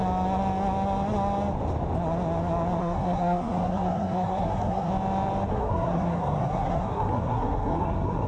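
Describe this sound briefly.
Formula Mazda's 13B two-rotor rotary engine heard from the open cockpit at racing speed, climbing in pitch through the gears with a sharp drop at each upshift.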